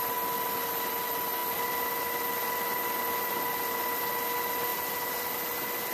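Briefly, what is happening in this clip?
Steady machinery hum and whine in stretches that change abruptly at cuts. First comes a low hum with a few steady tones.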